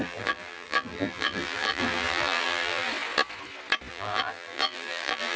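A knife chopping raw fish into small pieces on a wooden block cut from a log slice: sharp chops about twice a second, with a pause of about a second and a half midway.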